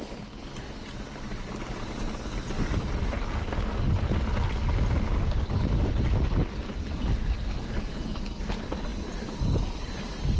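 Mountain bike rolling along a dirt singletrack: tyre rumble and wind buffeting the microphone, getting louder about three and a half seconds in, with a couple of sharp jolts near the end.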